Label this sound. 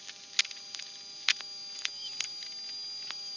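wire handling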